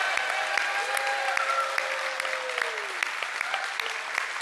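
Congregation applauding, with one clapper close by at about two and a half claps a second and a few long, held cheers over the applause.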